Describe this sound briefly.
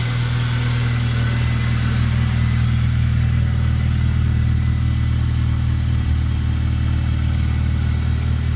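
Acura RSX's 2.0-litre four-cylinder engine idling steadily.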